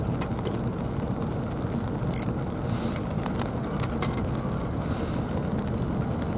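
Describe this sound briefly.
Steady low outdoor rumble of seaside ambience, with faint scattered ticks.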